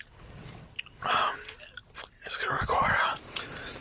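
Gum being chewed with the mouth, a run of short sticky clicks, mixed with soft whispering.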